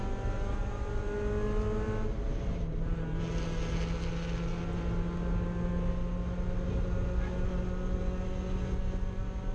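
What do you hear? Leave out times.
Mazda Miata race car's four-cylinder engine heard from inside the cockpit, running hard at steady high revs.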